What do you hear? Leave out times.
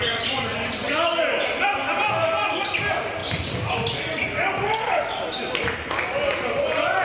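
Basketball scrimmage sound in a large gym: indistinct voices of players calling out, with a basketball bouncing on the hardwood in sharp knocks, all echoing in the hall.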